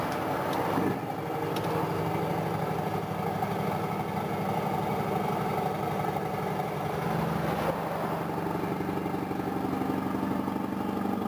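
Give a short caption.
Scania 164 580's V8 diesel engine pulling steadily at around 1,400 rpm, heard from inside the cab, its drone shifting in pitch a few times.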